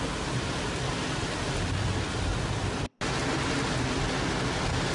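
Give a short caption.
Steady, dense roar of a muddy flood torrent pouring down a swollen waterfall, with a deep rumble underneath.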